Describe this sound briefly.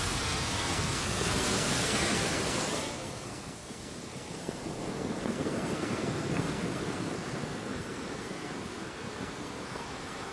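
Heavy ocean surf breaking on a beach.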